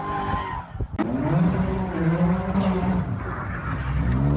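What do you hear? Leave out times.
Car engine held at high revs during a burnout, tyres squealing.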